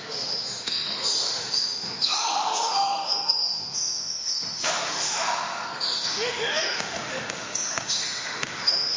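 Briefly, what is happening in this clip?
Basketball game play on a hardwood gym court: the ball bouncing, sneakers squeaking and players calling out, all echoing in a large hall.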